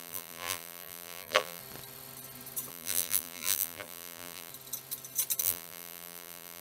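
Metal clinks and knocks from a square-tube metal frame being handled and fitted against a plywood board: a single sharp knock about one and a half seconds in, then quick runs of clinking around the middle and near the end.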